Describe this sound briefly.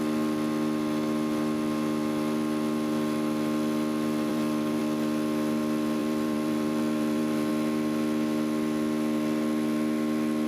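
Motorboat engine running at a steady speed while towing, a constant drone that holds one pitch throughout, over the rush of water and wake.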